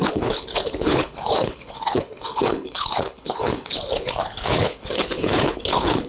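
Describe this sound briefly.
Close-miked chewing and crunching of soft, powdery freezer frost: a fast, irregular run of crisp crunches.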